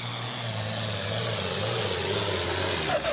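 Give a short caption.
Farm stock pulling tractor's engine running hard under load, swelling up and holding loud.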